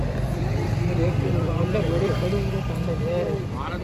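Steady low rumble, as of traffic or an engine running, under indistinct voices talking.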